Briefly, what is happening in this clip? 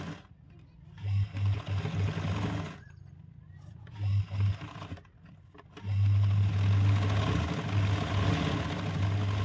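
Sewing machine running at a steady speed, stitching free-motion embroidery as the hooped fabric is moved under the needle.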